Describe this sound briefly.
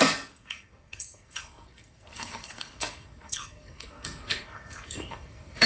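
Metal spoons and chopsticks tapping and scraping against bowls on a metal tray table during a meal, in scattered clinks.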